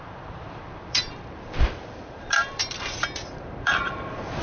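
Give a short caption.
Wind noise.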